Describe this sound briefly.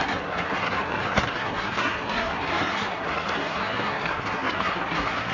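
Wind rushing over the microphone at the open window of a moving passenger train, over the train's steady running noise on the track.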